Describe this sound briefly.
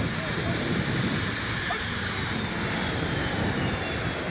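Aircraft engines running on an airfield, with wind noise.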